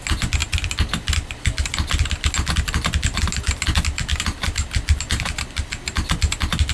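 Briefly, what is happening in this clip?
Continuous touch-typing on an FL Esports Q75 gasket-mount mechanical keyboard with stock, factory-lubed JWK T1 tactile switches, a polycarbonate plate and DSA-profile PBT keycaps: a steady stream of keystroke clacks, with a couple of brief pauses.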